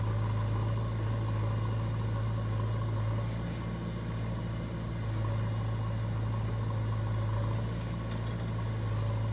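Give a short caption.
JCB backhoe loader's diesel engine idling with a steady low hum that dips briefly a few times.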